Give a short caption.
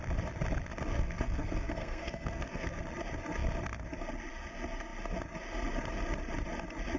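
Skis running through deep powder snow, heard from a camera mounted on the ski: a steady loud rush of snow and wind against the microphone.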